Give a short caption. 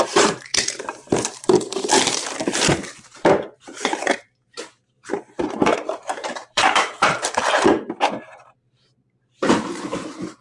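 Plastic shrink wrap being torn off a hockey card box.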